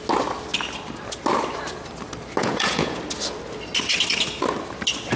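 Tennis rally on a hard court: the ball is struck back and forth by rackets, sharp knocks about once a second, with ball bounces between the strokes and a quicker cluster of smaller sounds about four seconds in.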